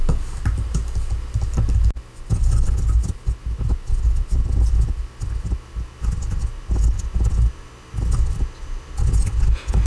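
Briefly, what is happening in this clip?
Typing on a computer keyboard: irregular runs of key clicks with dull low thuds, in short bursts and brief pauses.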